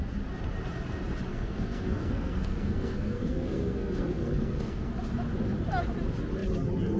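City street ambience: a steady low traffic rumble with people talking among the passers-by, the voices more noticeable in the second half.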